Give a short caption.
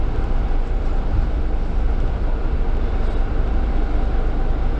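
Engine and road noise inside a moving double-decker bus: a steady low rumble.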